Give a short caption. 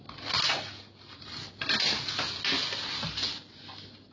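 Handling noises as a sewing ruler is laid and shifted over quilted fabric on a cutting mat: several knocks and rustles.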